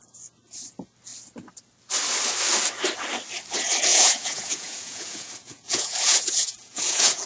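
A white gift bag rustling and crinkling as it is handled and items are pulled out of it. The rustling runs steadily for about three seconds, then comes in shorter bursts.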